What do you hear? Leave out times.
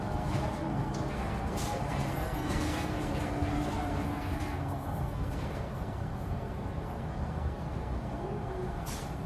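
Inside a New Flyer Xcelsior XD40 diesel city bus: the engine and drivetrain run over a steady road rumble.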